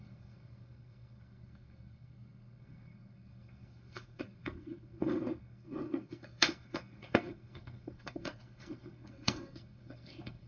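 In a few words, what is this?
cap gun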